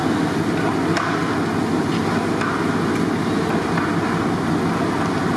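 Light metal clicks of iron skewers knocking against each other and the steel pans as marinated chicken is threaded on, a few scattered taps over a steady kitchen din with faint voices.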